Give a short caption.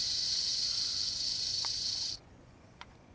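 Timber rattlesnake rattling its tail.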